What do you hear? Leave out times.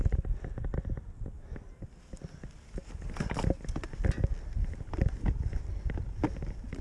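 Mountain bike ridden over a dirt trail: a continuous low rumble with irregular clicks, knocks and rattles from the tyres and bike over rough ground.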